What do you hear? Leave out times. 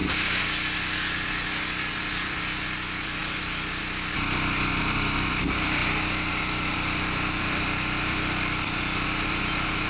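Electric angle grinder running and grinding paint off a painted steel implement frame down to bare metal, to prepare it for welding: a steady whine with grinding noise.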